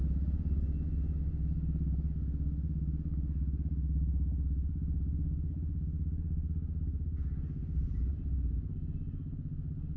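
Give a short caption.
A motor vehicle engine running close by.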